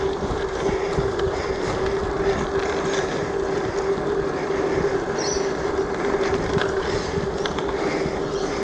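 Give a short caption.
Giant Fathom mountain bike rolling steadily along a paved cycleway: tyre noise on the path and wind over the microphone, with a steady hum running through it.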